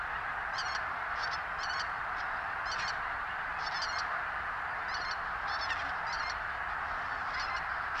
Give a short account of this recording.
1000 zugvögel, gänse und kraniche, sammeln sich am gülper um anfang november nach süden/westen zu ziehen / thousands of cranes and geese (goose) meeting at a lake in late autumn / migliaia di gru e oche si raggruppano a un lago in autunno